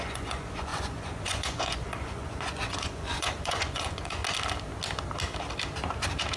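Irregular small clicks and taps as a metal nut is turned by hand onto the charging socket in a plastic hoverboard shell, with fingers knocking against the plastic.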